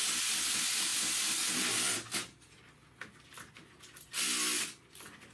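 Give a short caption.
Cordless power ratchet spinning a 17 mm bolt through a swivel in four runs.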